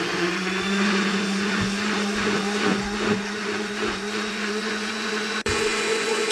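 Electric juicer-blender running steadily, grinding boiled carrots and water into a smooth pulp, with a motor hum under the churning of the contents. The sound breaks off for an instant a little past the middle.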